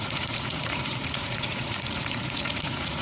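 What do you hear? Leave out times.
Sliced red onions frying in hot oil with mustard seeds in a stainless steel pot.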